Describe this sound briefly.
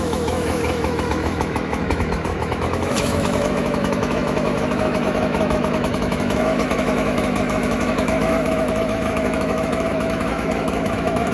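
ECHO gas leaf blower running steadily while blowing mulch.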